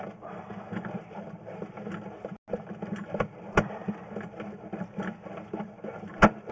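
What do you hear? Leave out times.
Sewer inspection camera's push cable being hauled back out of the pipe: a steady rattling mechanical noise with a few sharp knocks.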